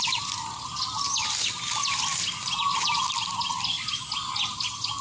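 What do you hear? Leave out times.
Birds chirping repeatedly throughout.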